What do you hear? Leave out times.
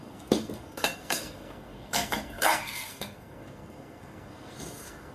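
Stainless steel bowls, a spoon and a steel plate clinking and clanking against each other as curry is served out and the bowls are stacked.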